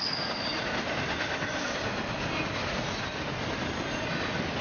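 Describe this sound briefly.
Double-stack intermodal container cars rolling past at speed: a steady rumble of wheels on the rails.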